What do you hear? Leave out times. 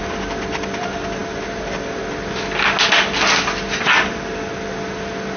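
A page of a spiral-bound yellow notepad being flipped over.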